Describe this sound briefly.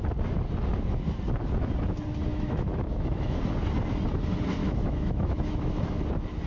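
Suburban electric multiple-unit (EMU) train running at speed, recorded from outside the carriage side: heavy wind rushing over the microphone on top of the train's running noise.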